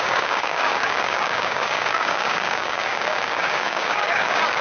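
Steady rain falling, a dense, even patter of many drops.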